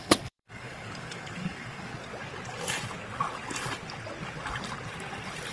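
Steady rushing outdoor noise like running water, with two sharp clicks at the start and a brief drop to total silence just after.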